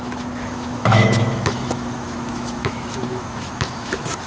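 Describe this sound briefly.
A basketball bouncing on an outdoor hard court during shooting practice: irregular sharp thuds from dribbles, passes and rebounds, spread through the whole stretch.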